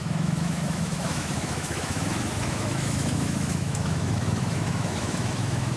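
A small engine running steadily, a low even drone.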